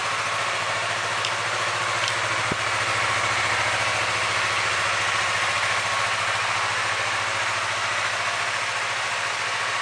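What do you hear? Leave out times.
A few clicks.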